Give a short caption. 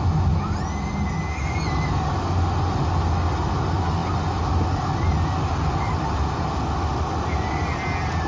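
Boeing 747-400ER cabin noise on the landing rollout: a loud, steady low rumble of engines, wheels and airflow as the jet slows down the runway. A few faint tones rise and fall now and then over the rumble.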